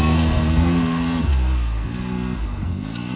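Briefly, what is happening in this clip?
Can-Am Maverick X3 side-by-side's three-cylinder engine revving up and down in repeated surges as the throttle is pumped through donuts on snow.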